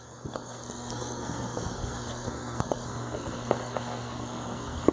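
Steady background hiss with a low hum, broken by a few sharp clicks and pops.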